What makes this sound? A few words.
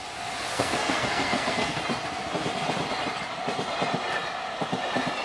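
freight train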